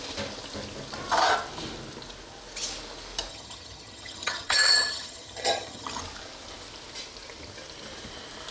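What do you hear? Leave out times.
A metal ladle stirs chicken and yogurt in a steel karahi, scraping and clinking against the pan over a light sizzle.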